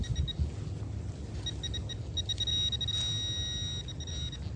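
Handheld metal-detecting pinpointer beeping at a buried coin in the dig hole. A few short high beeps come faster and merge into a steady tone for about a second and a half, then break up again. There are a couple of soft low knocks near the start.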